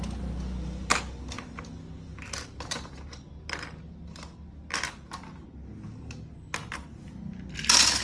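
Plastic Lego bricks clicking and clacking as they are handled, pressed together and set down: irregular sharp clicks, a few at a time, with a louder clatter of pieces near the end.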